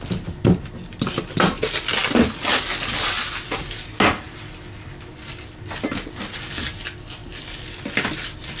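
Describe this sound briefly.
Trading-card packaging being handled.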